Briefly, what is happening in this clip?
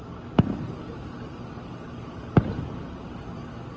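Distant aerial firework shells bursting.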